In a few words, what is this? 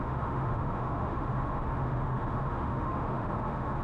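car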